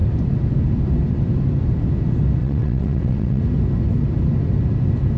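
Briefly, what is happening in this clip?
Steady cabin noise of an Airbus A350-1000 under way: an even, low rumble of its Rolls-Royce Trent XWB engines and airflow, with a faint steady whine on top.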